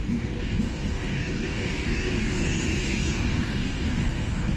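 Class 390 Pendolino electric train pulling out of a station at low speed: a steady low rumble of wheels and running gear with a faint motor hum, and a hiss that swells in the middle and eases again.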